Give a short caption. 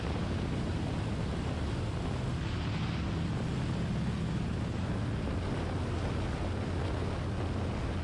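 Harley-Davidson XL1200R Sportster's air-cooled 1200 cc V-twin running steadily at cruising speed, with heavy wind noise on the microphone.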